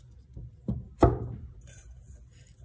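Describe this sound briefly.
Kitchen prep sounds: scattered knocks and clinks of utensils and dishes being handled.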